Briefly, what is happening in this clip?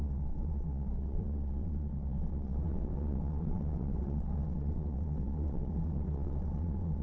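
Steady wind rush and buffeting on the microphone of a camera riding on a moving bicycle, a loud low rumble mixed with tyre noise on the asphalt road.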